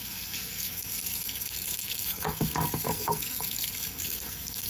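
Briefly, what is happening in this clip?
Handling clicks and crinkles as a cardboard soap box is opened.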